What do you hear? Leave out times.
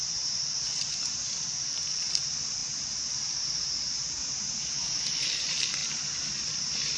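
Steady high-pitched drone of an insect chorus over a low steady hum.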